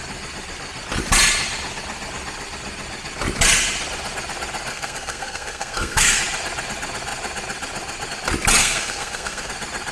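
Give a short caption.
John Deere Type E 3 hp hit-and-miss engine running on its governor.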